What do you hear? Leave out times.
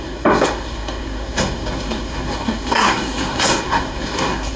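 Ceramic bowls and cups clinking and knocking as dishes are taken from a drying rack and put away in kitchen cabinets: about six separate knocks.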